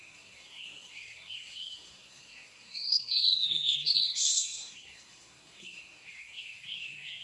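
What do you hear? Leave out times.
Male blue-and-white flycatcher singing.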